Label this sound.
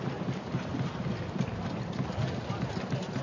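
horse hooves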